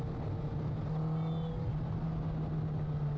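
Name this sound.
vehicle engine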